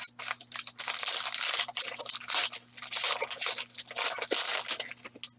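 Foil wrapper of a trading-card pack being torn open and crinkled by hand, in a run of irregular crackling rustles, over a faint steady electrical hum.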